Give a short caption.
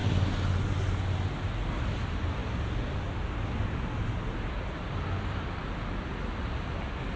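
Steady city street traffic noise.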